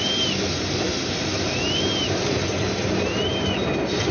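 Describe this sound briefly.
A 600mm-gauge electric mine locomotive hauling a train of coal wagons approaches, growing steadily louder over a low steady hum.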